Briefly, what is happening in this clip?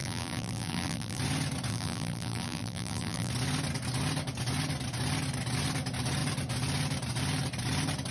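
Supercharged drag-boat engine with a blower and injector hat, idling in the pits.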